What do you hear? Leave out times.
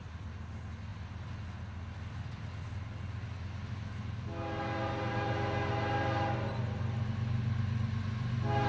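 A freight train of autorack cars rolling past with steady wheel and rail noise.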